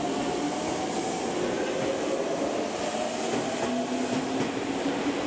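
Tokyu Ikegami Line electric train pulling out of a station platform. Its motor whine shifts in pitch as it picks up speed, over a steady rumble of wheels on the rails.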